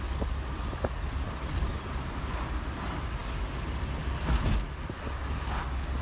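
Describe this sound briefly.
Opel Manta GTE being driven, with a steady low engine and road rumble.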